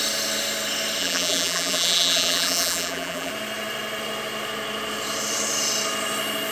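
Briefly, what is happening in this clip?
Multi-wheel lapidary grinding machine running steadily with water spraying its wheels, as a turquoise nugget is ground on a spinning wheel to open a face.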